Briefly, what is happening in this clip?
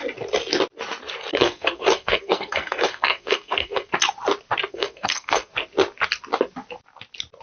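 Close-miked eating sounds.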